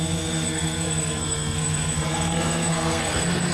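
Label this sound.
quadcopter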